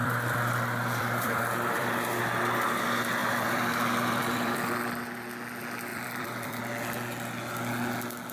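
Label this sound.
electric lawn mower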